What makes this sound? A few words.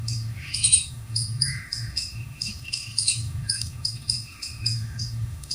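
cricket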